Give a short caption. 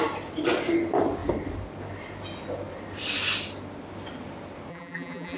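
Cable machine in use.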